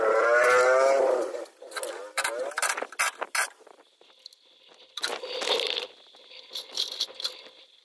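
Cordless drill-driver running in short bursts as it spins screws out of a welder's sheet-metal casing, its motor whine wavering in pitch as the trigger is worked. Sharp clicks and knocks of metal being handled come between the runs.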